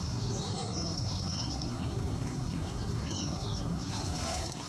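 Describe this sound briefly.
Small birds chirping and singing continuously over a steady low background rush.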